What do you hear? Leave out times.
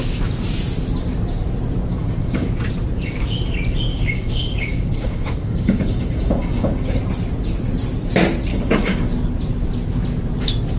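Metal clinks and hammer taps as the steel parts of a car door check are knocked together to seat them tightly.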